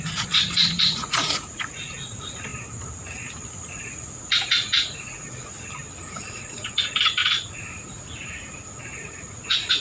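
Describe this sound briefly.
Forest wildlife.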